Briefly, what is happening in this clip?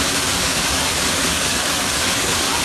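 Stream water tumbling over a waterfall: a steady, even rushing hiss.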